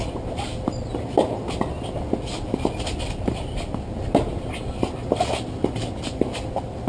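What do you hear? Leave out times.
Tennis rally on a hard court.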